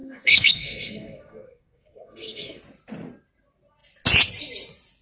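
Lovebird giving a few short, shrill, harsh chirps with gaps between them; the loudest comes about three and a half seconds in.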